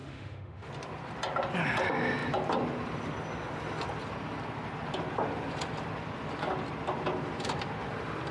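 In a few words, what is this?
truck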